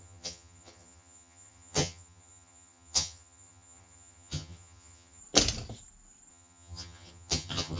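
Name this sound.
clicks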